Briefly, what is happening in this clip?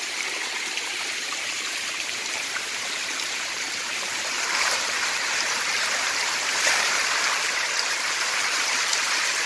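Steady splashing and rushing water from a densely stocked tank of desi magur (walking catfish) thrashing at the surface, with water pouring in from an inlet pipe.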